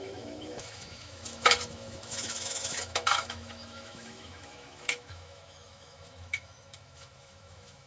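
Handling sounds of CPVC pipe, fittings and a tape measure: sharp plastic clicks and knocks, and a short hiss that ends in a click near the middle, then quieter scraping.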